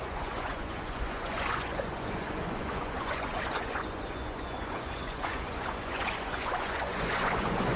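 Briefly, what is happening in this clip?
Ocean surf breaking against rocks.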